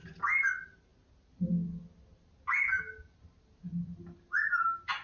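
Regent parrot giving short whistled calls, three of them about two seconds apart, each dropping in pitch, with short low hums between them; near the end it starts into its mimicked phrase 'Are you a good boy?'.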